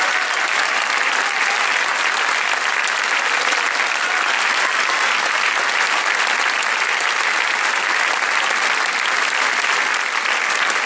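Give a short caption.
Large theatre audience applauding steadily: many hands clapping in a dense, unbroken ovation for the bowing cast.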